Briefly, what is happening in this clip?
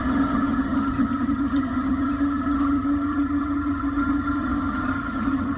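Engine of a BMW E30 race car heard from inside the stripped-out cockpit, running hard at steady high revs under racing load.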